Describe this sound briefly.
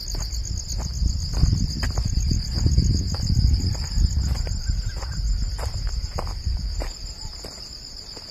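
Steady, high-pitched chorus of insects trilling without a break.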